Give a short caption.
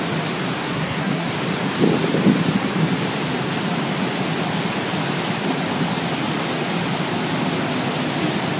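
Steady, even hiss of rushing stream water.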